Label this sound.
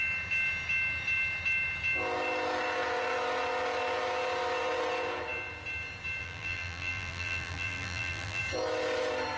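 train horn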